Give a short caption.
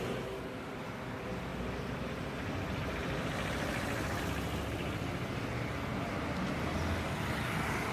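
Road traffic passing close by: a small truck, cars and motorcycles with engines running and tyres on the road, steady throughout.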